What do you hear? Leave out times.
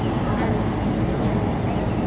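Indistinct chatter of several people talking over a steady low rumble.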